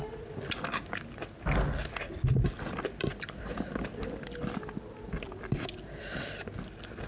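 Close-miked eating sounds: chewing with wet mouth clicks, and fingers squishing rice and moong dal together on a plate, with a couple of louder knocks about two to three seconds in.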